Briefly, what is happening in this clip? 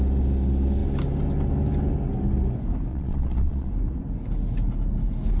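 Car driving on city streets: a steady low rumble of road and engine noise.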